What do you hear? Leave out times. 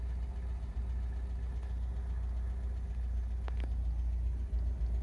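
1971 MGB GT's four-cylinder engine idling while warming up after a cold start, heard from inside the cabin.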